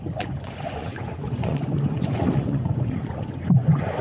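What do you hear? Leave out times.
Wind buffeting the microphone and waves slapping against the hull of a small boat on choppy sea, with a few sharp knocks.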